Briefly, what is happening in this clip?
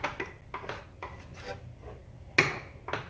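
Hand tools clicking and clinking against metal in irregular bursts while the rear suspension bolts are snugged up, not yet torqued.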